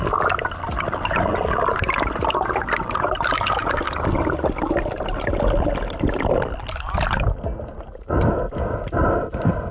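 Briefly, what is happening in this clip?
Muffled underwater sound of water moving and gurgling around the camera while diving, with faint clicks.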